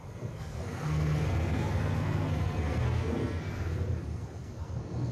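Touch-free PDQ LaserWash 360 Plus car wash spraying water onto the car, heard from inside the car: a loud, steady hiss over a deep rumble, growing louder about a second in.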